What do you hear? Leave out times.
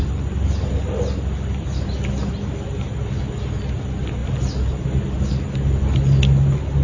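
Forest ambience: a steady high-pitched insect drone.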